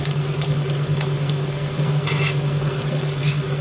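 Egg-stuffed parotta sizzling on a hot iron tawa as a steel spatula presses it, with a couple of faint clicks of the spatula on the pan, over a steady low hum.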